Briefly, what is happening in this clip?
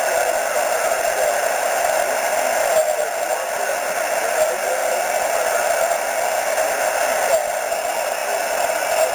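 Steady hiss of a radio receiver's noise while listening for moonbounce echoes, held in a narrow band like noise through a narrow filter.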